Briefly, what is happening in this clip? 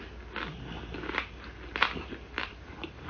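Close-miked chewing of compressed cornstarch chunks.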